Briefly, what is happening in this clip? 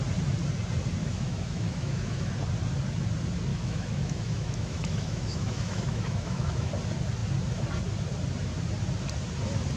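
Steady low rumble of background noise.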